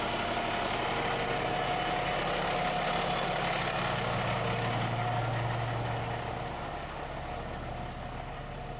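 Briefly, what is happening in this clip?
Refuse truck's engine running, heard from inside the cab as a steady low hum.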